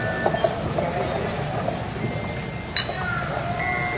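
Small coloured handbells rung one at a time, faint single ringing tones with a sharper strike about three seconds in, over a low room murmur.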